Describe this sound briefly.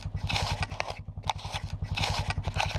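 ATV engine running steadily at idle.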